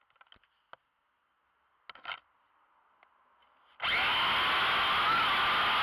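A few faint clicks and a short knock, then the Spyrit Max drone's motors and propellers start suddenly about three and a half seconds in. They run on with a loud, steady buzzing rush and a whine that wavers slightly in pitch.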